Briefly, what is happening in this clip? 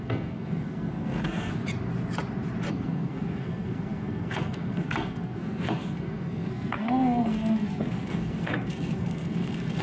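Kitchen knife cutting through an eggplant and knocking on a wooden cutting board.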